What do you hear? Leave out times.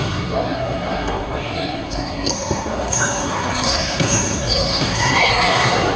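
Sounds of an indoor basketball game: a basketball bouncing on a wooden court, short high sneaker squeaks, and players calling out, all echoing in a large sports hall.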